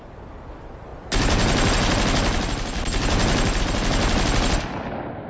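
German machine gun firing one long continuous burst. It starts sharply about one and a half seconds in, after a low rumble that builds up slowly, and lasts about three and a half seconds before fading out in an echo.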